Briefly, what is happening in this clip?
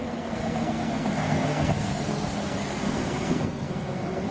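Electric multiple unit approaching and running past close by, its hum and wheel-on-rail noise growing steadily louder.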